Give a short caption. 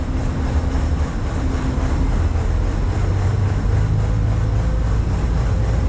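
Cargo ship's diesel engines running, a steady low rumble heard on board.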